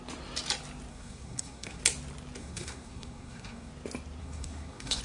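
Soybean paste being shaken from a glass jar into a pot of broth: faint wet squishes and a few small taps.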